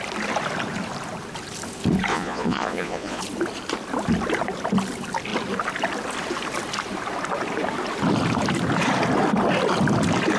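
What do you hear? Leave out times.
Steady rush of a flowing creek.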